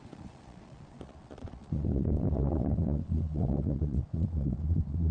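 Wind buffeting the microphone: a low, gusty rumble that starts about two seconds in and lasts about three seconds.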